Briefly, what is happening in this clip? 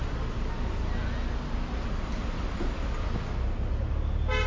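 Car driving through city traffic, with steady road and engine rumble.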